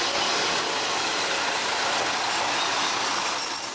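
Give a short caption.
Single-car KiHa 2400-series diesel railcar running in and braking to a stop.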